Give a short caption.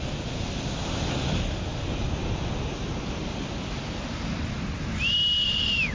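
Shore-break waves rushing and washing on the beach, with wind on the microphone.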